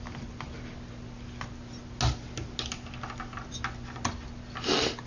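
Scattered light clicks and small knocks, about one a second, the loudest a little over one and a half seconds in, with a short scrape about four and a half seconds in: hands handling the rubber spark plug boot and spark tester lead on a string trimmer's engine.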